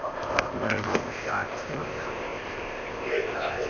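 Speech: a man's voice talking, with three sharp clicks in the first second or so.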